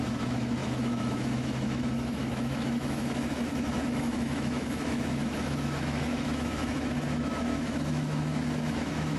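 Airbus A330-900 taxiing, its Rolls-Royce Trent 7000 turbofans running at taxi power: a steady jet-engine drone with a low hum that steps up slightly in pitch about halfway through.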